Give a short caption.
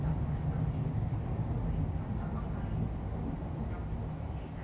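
Interior of a Hong Kong MTR East Rail Line R-Train electric multiple unit in motion.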